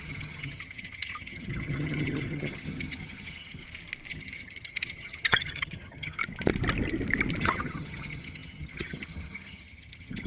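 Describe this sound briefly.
Scuba diver breathing through a regulator underwater.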